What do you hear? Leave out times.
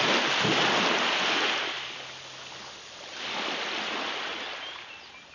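Sea waves washing onto a beach.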